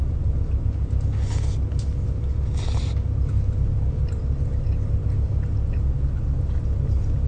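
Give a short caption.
Deep, steady rumble of a high-speed catamaran ferry's engines heard inside the passenger cabin.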